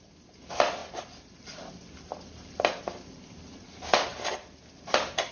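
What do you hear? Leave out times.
Kitchen knife slicing carrot into half-moon slices, each cut ending in a sharp tap of the blade on the cutting board.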